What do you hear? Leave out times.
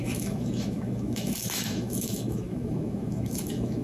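Close-miked chewing of crunchy food: crisp fried pork skin crunched in many quick bites.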